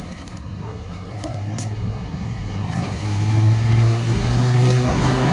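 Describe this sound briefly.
A motor vehicle passing by.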